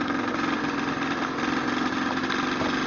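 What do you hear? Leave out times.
Off-road trail motorcycle engine running steadily at low revs.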